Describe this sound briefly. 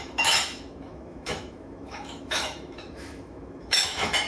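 Dishes clinking and knocking against each other and the wire upper rack of a dishwasher as they are loaded.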